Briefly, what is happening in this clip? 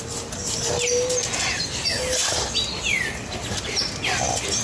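A Siberian husky and a big black dog scuffling and wrestling at play, with brief high squeaks and whines mixed into the movement noise.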